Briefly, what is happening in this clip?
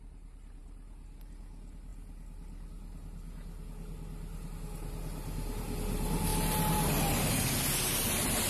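Passenger train hauled by a CC 203 diesel-electric locomotive approaching and passing close by.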